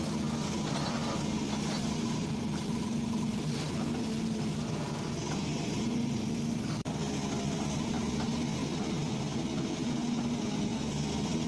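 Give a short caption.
Volvo crawler excavator's diesel engine running steadily as the boom and bucket work.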